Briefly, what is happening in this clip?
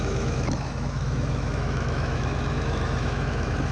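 John Deere 4230 tractor's six-cylinder diesel engine running steadily as the tractor is driven.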